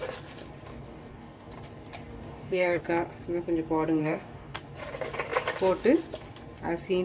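A person speaking in short phrases, with a few light clicks between them.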